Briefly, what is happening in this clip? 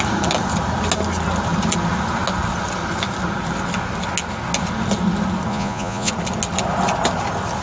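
Rigid plastic honeycomb gravel-grid panels being snapped together at their seams by hand: a string of irregular sharp plastic clicks over a steady low rumble.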